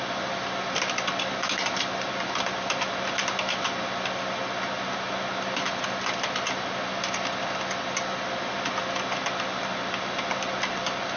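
Typing on a computer keyboard: short runs of key clicks with pauses between them, over a steady low hum.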